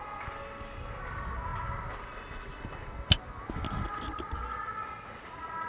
Plaza del Azulejo, Humanes de Madrid, Madrid, España - Cumpleaños Feliz en época de confinamiento Covid
Estábamos en confinamiento total por el covid-19 y el día 29 de Marzo debió ser el cumpleaños de alguien en Humanes, y desde mi balcón grabé una música de Cumpleaños Feliz que sonaba a lo lejos. Mas tarde se escuchan aplausos y la sirena de coches de policías con megáfonos felicitando a alguien por su cumpleaños. Lo cierto es que son paisajes que jamás pensamos que sucederían pero me alegra ver esa manera tan bonita de animarnos. ¡Cumpleaños Feliz!
Grabadora Zoom h1n.